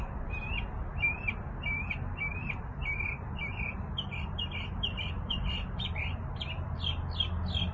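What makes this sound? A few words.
bird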